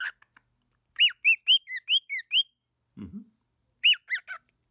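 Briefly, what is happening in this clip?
Cockatiel chattering at its own reflection in a small mirror.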